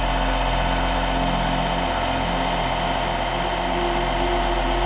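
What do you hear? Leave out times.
A radio-controlled model truck's simulated diesel engine idling steadily, with a few slight swells in level.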